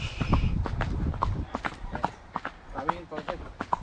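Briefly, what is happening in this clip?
A ridden filly's hooves striking an asphalt road in a quick, even run of hoof beats at a walk.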